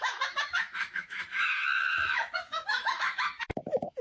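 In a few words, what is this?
laughter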